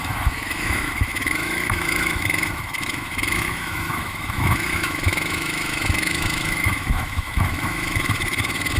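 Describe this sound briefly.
110cc pit bike's single-cylinder four-stroke engine running while being ridden over a rough grass track. It has frequent irregular knocks and rattles as the bike jolts over bumps, with a few sharp loud knocks.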